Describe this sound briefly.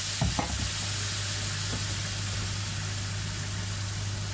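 Fish curry sizzling and bubbling in a pan on a gas stove, with a flat spatula stirring and scraping against the pan.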